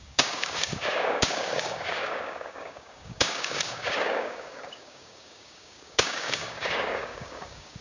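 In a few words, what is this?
gunshots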